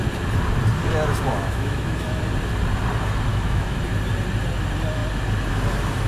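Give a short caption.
Car interior noise while driving: a steady low rumble of engine and tyres on the road, heard inside the cabin.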